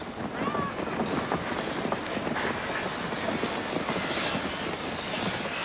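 A steady, crackling rumble with no clear pitch, the kind heard from outdoor location sound.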